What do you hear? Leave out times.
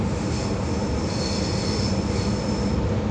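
Moving H set double-deck electric train heard from inside the carriage: a steady rumble of the wheels on the track.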